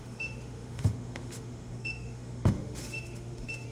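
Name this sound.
barcode scanner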